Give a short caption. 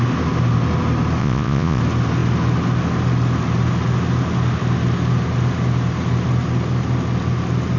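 Kubota diesel tractor engines running steadily while working a flooded rice paddy.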